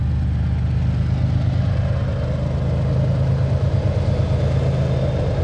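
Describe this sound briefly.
A lash-up of GE diesel-electric freight locomotives, led by a BNSF ES44DC, working hard under heavy throttle.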